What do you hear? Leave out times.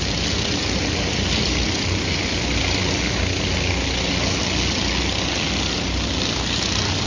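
Stock kart engines running steadily as a pack of karts races, a continuous engine drone with no single pass standing out.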